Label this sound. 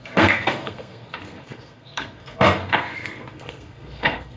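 plastic bottle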